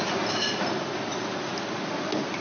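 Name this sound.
cleaver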